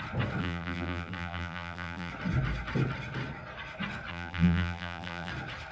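Hand wire whisk stirring a thick caramel cream in a metal saucepan, the wires scraping and clicking against the pan in quick, repeated strokes.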